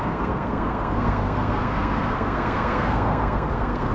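Steady rushing wind noise on the microphone, with a low rumble and no change in level.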